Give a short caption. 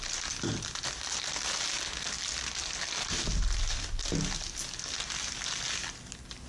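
Thin clear plastic packaging bag crinkling as it is opened and pulled apart and a coiled USB cord is drawn out of it. Several dull thuds from handling sound along with it.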